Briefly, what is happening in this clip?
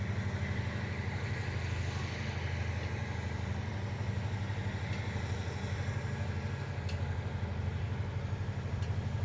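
Diesel train engine running steadily at low revs, a deep even throb with no change in speed.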